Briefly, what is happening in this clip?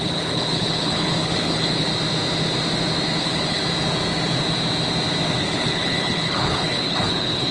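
Blown-film plastic extrusion line running steadily: a constant high-pitched whine over a continuous machine hum.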